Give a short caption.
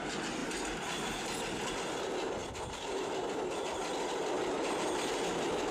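New York City 7 subway train pulling into an elevated station.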